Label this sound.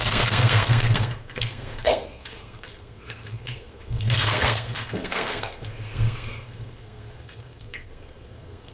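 chip bag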